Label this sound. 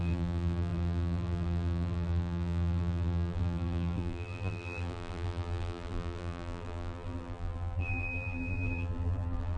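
boat engine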